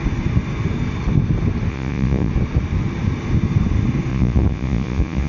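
Bitzer refrigeration condensing unit running after its refrigerant recharge, with the condenser fan's air gusting against the microphone as a low, uneven rumble.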